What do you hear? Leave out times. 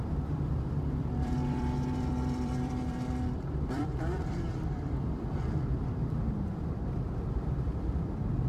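Dodge Viper's V10 engine on a track lap, heard from on board.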